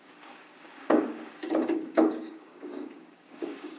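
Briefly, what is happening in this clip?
Knocks and clatter of valve amplifier kit parts being handled and fitted together by hand.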